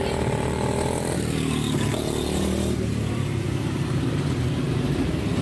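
Several quarter midget race cars' small single-cylinder Briggs & Stratton Animal engines running together. One engine's higher note drops in pitch about a second in, over a steady lower drone from the others.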